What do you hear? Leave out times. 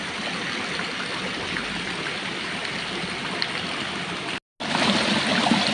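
Water from a small artificial rock cascade splashing steadily over stones into a garden pond.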